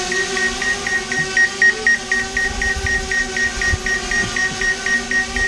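Small quadcopter camera drone hovering, its propellers giving a steady hum of several pitches, with a high tone pulsing about four times a second.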